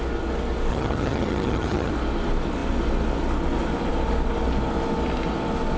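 A machine running steadily, a constant hum with a low rumble underneath.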